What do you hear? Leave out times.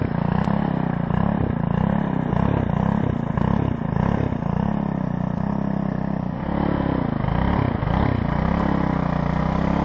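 Earthquake Versa front-tine tiller's 99cc four-stroke Viper engine running under load while its tines churn dry, sandy soil.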